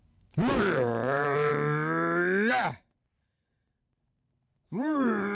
Angry emotions
Angry man emotions reactions fight
man, emotions